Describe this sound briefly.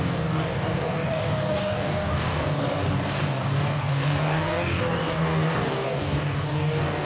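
Engines of several racing vans running hard as they lap an oval track, their pitch rising and falling as they rev and pass, mixed with crowd noise.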